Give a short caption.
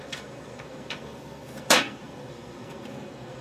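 Interior door handled by hand.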